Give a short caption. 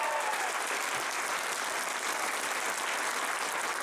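Audience applauding steadily.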